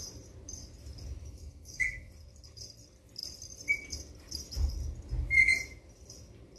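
Black Shih Tzu puppy giving three short, high-pitched squeaks about two seconds apart as it plays, over light scratchy rustling.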